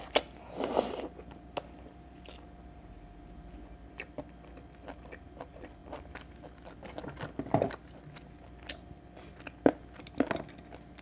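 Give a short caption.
Close-miked eating: biting and chewing tender stewed chicken off the bone.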